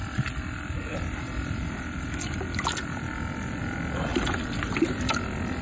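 A flounder being handled in a plastic bucket of water: a few short knocks and light splashes, two louder ones about four and four and a half seconds in, over a steady low rumble.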